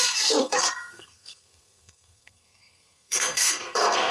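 A metal spatula clattering and scraping against a metal karahi full of chopped water spinach for about a second, with a brief metallic ring. A longer, denser run of sound starts about three and a half seconds in.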